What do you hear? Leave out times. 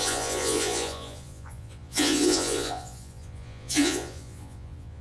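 Toilet flushing.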